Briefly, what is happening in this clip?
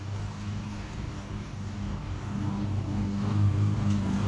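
Gas lawn mower engine running steadily under load as it cuts wet grass, its loudness rising and easing in slow swells.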